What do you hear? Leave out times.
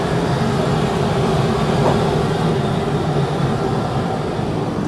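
Steady roar of a stove burner running on high under a large wok of frying garlic and shallots, with the hiss of hot oil.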